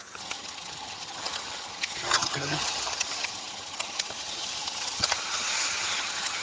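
Food sizzling in a hot frying pan on a camp stove while a wooden spatula stirs it, with small scraping clicks. The sizzle grows louder as it goes.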